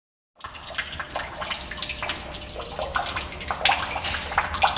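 Water dripping and trickling in a cave, many irregular drops and splashes over a low steady hum, starting suddenly out of silence about half a second in.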